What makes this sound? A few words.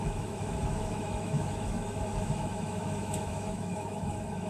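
washing machine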